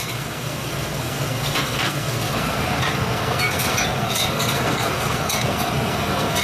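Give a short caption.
A row of commercial gas burners running under earthenware soup bowls, making a loud, steady rushing noise with a low hum underneath. Scattered clinks of dishes and utensils come through it.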